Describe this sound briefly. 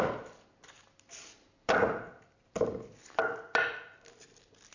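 Wooden pestle end knocked down on garlic cloves on a wooden chopping board, crushing them to loosen the skins.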